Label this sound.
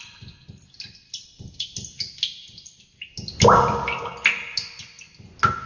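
water drip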